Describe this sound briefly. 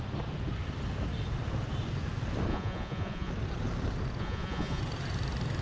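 Steady road-traffic noise heard from a moving motorbike among other motorbikes and trucks: a constant low rumble of engines, tyres and wind. Vehicle horns sound a few times.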